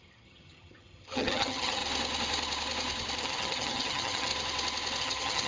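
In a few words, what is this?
drill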